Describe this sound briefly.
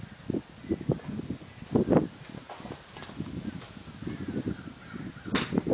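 Golf club striking balls: three sharp clicks of clubface on ball.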